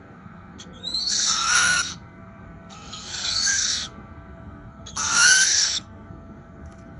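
Spix's screech owl chicks giving three raspy, hissing calls, each about a second long with a slight upward slide, typical of owlets begging for food.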